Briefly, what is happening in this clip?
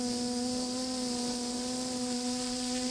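Steady whine of a small electric model aircraft's motors and propellers, heard from its onboard camera.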